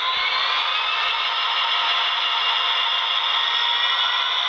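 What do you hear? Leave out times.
Soundtraxx Tsunami 1 sound decoder in an HO-scale Athearn Genesis SD70, playing diesel locomotive engine sound through the model's small speaker as the model runs.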